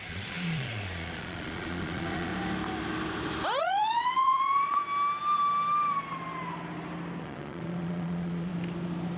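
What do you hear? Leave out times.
Old fire engine's siren.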